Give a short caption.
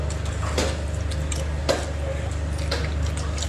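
Close-up eating sounds.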